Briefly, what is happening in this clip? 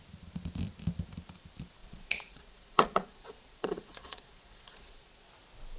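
Side cutters snipping at a hose clamp on a dishwasher's heating-element hose: a few sharp clicks and snaps.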